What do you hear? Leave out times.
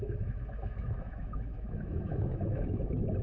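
Muffled underwater water noise from a camera held below the surface: a constant churning and sloshing with a low rumble, the sea surging around the cage.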